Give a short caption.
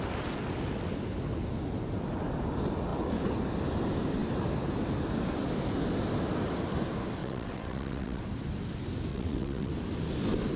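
Ocean surf breaking and washing up the sand, a steady rushing wash that swells and eases as each set of waves comes in.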